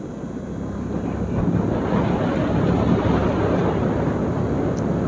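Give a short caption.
Suzuki scooter's engine running at riding speed, mixed with tyre and wind noise.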